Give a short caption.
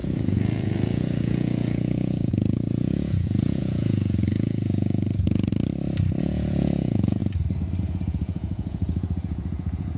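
Stunt motorcycle's engine running loud and continuous under throttle as it is ridden in wheelies.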